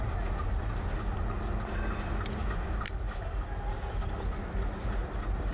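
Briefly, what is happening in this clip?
Four coupled ALCO-type diesel-electric locomotives (WDM3D and WDG3A) running light, giving a steady deep engine rumble as they approach.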